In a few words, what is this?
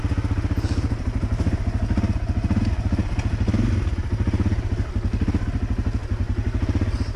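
motorcycle engine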